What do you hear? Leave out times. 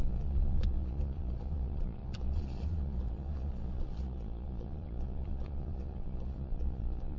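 Low, steady road rumble of a car's engine and tyres heard from inside the cabin while driving on snowy streets.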